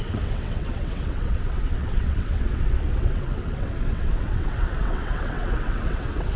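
Outdoor park ambience with an uneven low rumble throughout and distant traffic, which swells faintly about five seconds in. A couple of faint, high bird chirps come about three seconds in.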